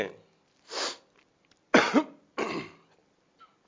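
A man clearing his throat and coughing: a short breath about a second in, then two short coughs around two and three seconds in.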